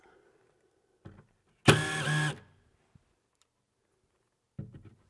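A cordless drill-driver's motor runs once for under a second, driving a locking stud into the cabinet side, with a few light clicks of parts being handled before and after.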